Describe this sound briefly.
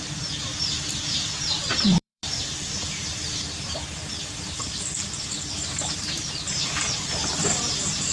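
Chickens in the background.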